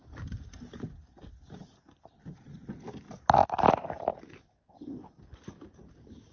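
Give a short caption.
Irregular knocks and rustling of cut tree logs being handled, with a few loud sharp knocks, and footsteps.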